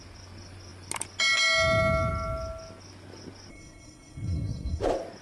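A metal object struck once, giving a bell-like clang that rings on and fades over about a second and a half, among a few sharp clicks and low knocks from handling.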